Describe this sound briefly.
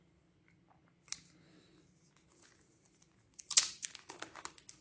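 Clear plastic protective film being peeled off a new smartphone and handled, crinkling and crackling in short irregular bursts.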